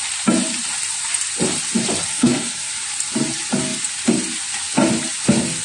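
Wooden spatula scraping and knocking on a nonstick frying pan while chopped garlic, onion and chili are stirred, over a steady sizzle of hot oil. The strokes come irregularly, about one to two a second.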